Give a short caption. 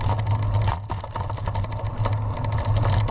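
Mountain bike rolling fast down a rough dirt road: a steady low rumble of wind on the bike-mounted camera's microphone and tyres on the dirt, with the bike rattling and clicking over the bumps.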